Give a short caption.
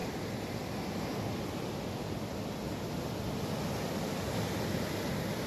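Sea surf breaking and washing over a pebble shore.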